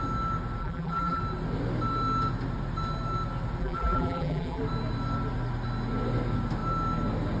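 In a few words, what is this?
reversing beeper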